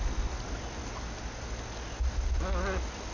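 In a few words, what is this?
chicken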